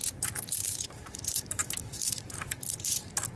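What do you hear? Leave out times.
Loose Lincoln cents, mostly copper-plated zinc, clicking and clinking against one another as a hand pushes and sorts them on a paper towel. The light clinks come irregularly throughout.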